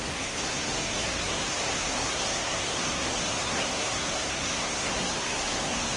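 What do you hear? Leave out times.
Waterfall: water pouring and splashing down in a loud, steady rush.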